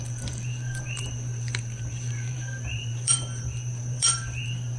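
A spoon clinks twice against a ceramic bowl, about a second apart, while wet cat food is scooped into it, over a steady low hum.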